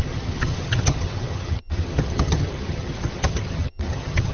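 Typing on a computer keyboard: irregular key clicks as a terminal command is entered. The audio drops out completely for an instant twice.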